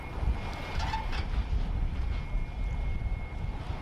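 Low, steady rumble of idling boat and vehicle engines, mixed with wind on the microphone.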